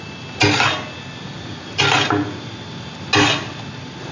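Metal basting spoon scraping and clinking against a stainless steel sauté pan four times, about a second and a half apart, as reduced braising sauce is scooped up and spooned over lamb shanks.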